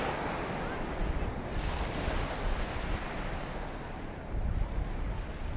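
Small ocean waves breaking and washing up the beach in a steady surf hiss, with wind buffeting the microphone in a gusty low rumble.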